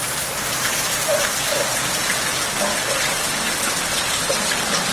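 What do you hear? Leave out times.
Steady heavy rain pouring onto wet pavement, an even dense patter of drops.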